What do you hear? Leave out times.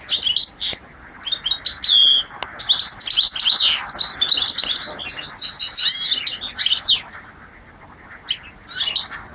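European goldfinch singing from a small cage.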